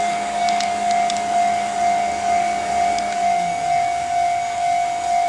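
Japanese railway level-crossing warning bell ringing, one steady tone struck in an even rhythm just under twice a second. Beneath it a low drone from a passing train drops in pitch and fades out about two-thirds of the way in.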